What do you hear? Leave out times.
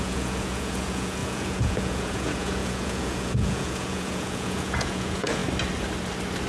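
Diced white onion sizzling as it sautés in oil in a nonstick frying pan: a steady frying hiss, with a few short sharp knocks scattered through it.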